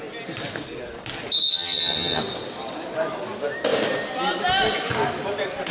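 A referee's whistle blown once, a steady high tone lasting under a second, about a second in, signalling the serve. A volleyball is bounced on the hardwood gym floor by the server.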